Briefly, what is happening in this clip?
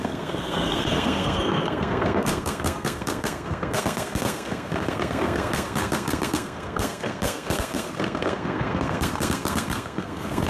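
A Zena 144-shot cakebox firework battery going off. Shots launch and burst in fast, unbroken succession.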